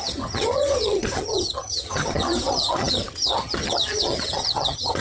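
Free-range chickens clucking, with a quick, steady run of high chirps throughout.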